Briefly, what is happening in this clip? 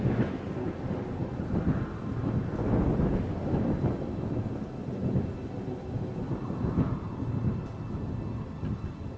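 Thunderstorm.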